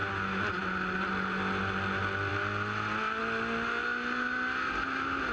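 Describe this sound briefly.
Wolf GB08-Honda sports prototype's engine heard onboard at racing speed, its pitch climbing steadily as it accelerates and dropping sharply several times under braking and downshifts for corners. A steady rush of wind noise over the open cockpit runs underneath.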